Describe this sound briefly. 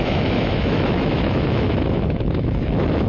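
Loud, steady wind rush buffeting a helmet-mounted camera's microphone in skydiving freefall.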